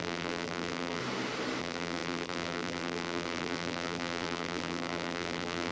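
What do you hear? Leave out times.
Lasko 3733 20-inch box fan running on its low speed setting: a steady rush of moving air with a low, even motor hum underneath.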